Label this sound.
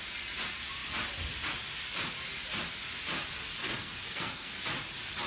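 steam locomotive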